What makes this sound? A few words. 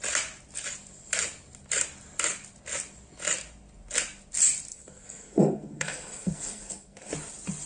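pepper mill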